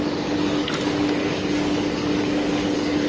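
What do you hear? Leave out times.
A steady, unbroken hum at one constant pitch over an even rushing background noise, starting just after a brief dropout at the cut.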